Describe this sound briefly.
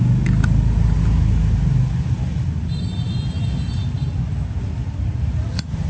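Steady low rumble of road traffic, with a few sharp clicks.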